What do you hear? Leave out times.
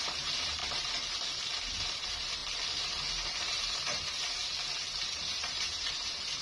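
Potato chips deep-frying in a wok of oil and sausages frying in a pan, a steady sizzle with the odd small clink of a utensil.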